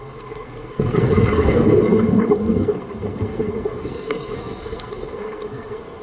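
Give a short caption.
Scuba diver breathing through a regulator.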